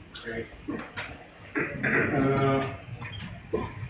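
A person's voice, quiet and indistinct: a few short murmured syllables and one drawn-out vocal sound in the middle, lasting about a second.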